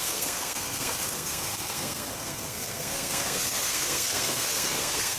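Clothing rustling as a coat is taken off and a denim jacket is handled. The rustle is faint at first and becomes louder and hissier from about halfway in until near the end.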